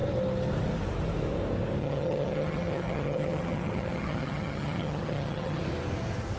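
Jet engines of an Airbus A320-family airliner at takeoff power during its takeoff roll: a steady rush with a held droning tone, loudest at the start and easing slightly as it goes.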